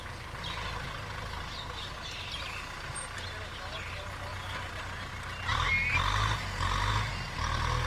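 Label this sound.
tractor engine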